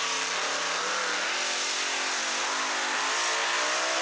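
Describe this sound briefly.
Twin V8 engines of a modified pulling tractor running hard under load as it hauls the weight sled.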